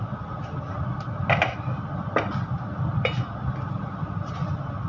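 Spatula and small frying pan knocking on a gas hob: three sharp clicks about a second apart, the loudest a quick double knock about one and a half seconds in, over a steady low hum.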